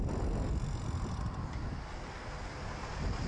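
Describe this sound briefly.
Wind buffeting a GoPro's microphone while cycling on a paved road.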